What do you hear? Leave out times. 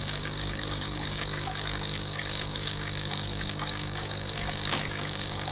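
Coffee machine's electric water pump running unloaded with a steady low hum and hiss, pumping water out freely.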